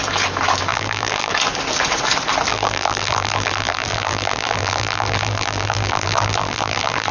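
Chopsticks stirring natto in its foam tray: a fast, irregular run of small clicks and sticky squishing as the beans are whipped.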